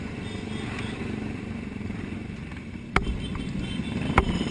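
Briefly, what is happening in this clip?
A large pack of motorcycles riding together, their engines making a steady, continuous noise.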